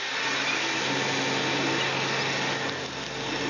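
Steady, fairly loud mechanical noise from a parked bus running close by, mostly hiss with a faint steady hum under it; it comes in suddenly just after the start.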